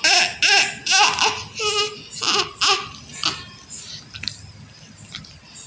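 Newborn baby crying in short repeated cries, about two a second, which fade out about three and a half seconds in.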